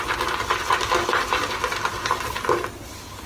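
Shaving brush whipping shaving cream into a lather in a bowl as the lather builds: quick wet strokes with irregular clicks. The strokes stop about two and a half seconds in.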